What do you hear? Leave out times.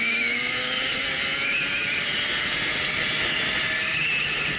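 Onboard sound of a Birel kart's Aixro 50 rotary engine at racing speed, its pitch rising and falling over and over as the driver accelerates out of corners and lifts for the next.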